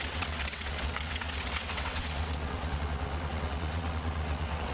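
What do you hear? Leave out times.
Logset 8H forest harvester's diesel engine running steadily under load.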